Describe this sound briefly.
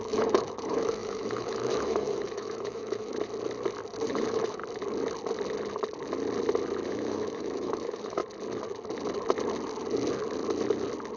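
ATV engine idling steadily, with rattling and occasional knocks from the machine.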